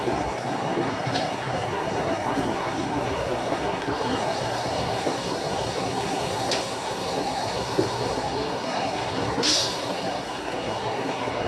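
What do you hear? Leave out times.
Steady rushing background noise, with a few short sharp slaps of hands and feet on concrete as a person does burpees.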